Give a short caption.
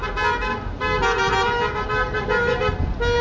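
Vehicle horns hooting again and again, short toots and longer blasts one after another and sometimes overlapping, over the low rumble of traffic on a busy street.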